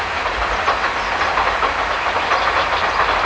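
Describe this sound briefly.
Diesel railcar running along the line at a distance, its wheels clicking over the rail joints over a steady rushing noise.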